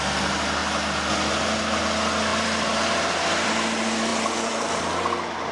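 Military cargo truck driving past close by on a dirt track, its engine running with a steady drone.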